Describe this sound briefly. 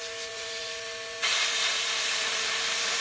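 Stahlwerk plasma cutter cutting through thin steel sheet: a steady, loud hiss of the arc and air jet with a steady hum underneath.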